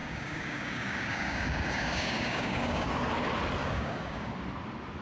Soundscapes > Urban
auto11 copy
car, traffic, vehicle